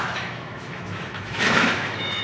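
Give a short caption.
Light-gauge steel studs and track being handled and fitted overhead: a string of irregular metallic knocks, clanks and scrapes.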